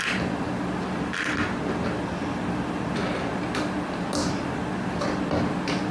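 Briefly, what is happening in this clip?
Plastic Lego pieces clicking and tapping as they are handled and pressed together: a few separate sharp clicks scattered through, over a steady low hum.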